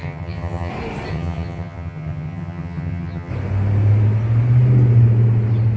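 Low engine rumble of a passing vehicle over street noise, swelling to its loudest about four and a half seconds in.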